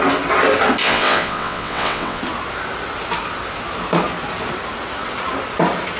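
Hands working a brass vapor-pressure lantern: light rustling and metallic clicks as its control rod and glass globe are handled, with two sharp clicks about a second in and single clicks at about four, six and six and a half seconds.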